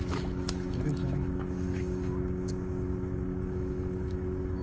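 Steady low engine hum holding several constant tones, with low rumble on the microphone and a few faint clicks.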